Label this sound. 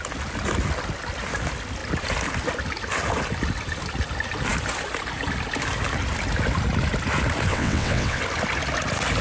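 stream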